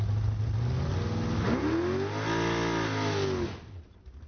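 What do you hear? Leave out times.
Two-seat dragster's engine running at idle, heard from the cockpit.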